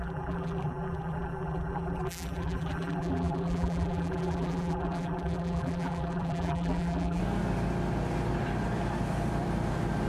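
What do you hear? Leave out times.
Fire engine's diesel engine running steadily at high revs to drive its pump.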